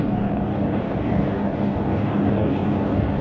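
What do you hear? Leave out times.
Steady in-cab drone of a Hino semi-truck's diesel engine and drivetrain, with a constant low hum, as the truck creeps along in a traffic jam.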